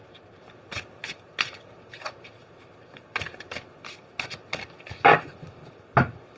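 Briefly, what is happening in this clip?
Tarot cards being shuffled by hand: a run of soft card slaps and flicks.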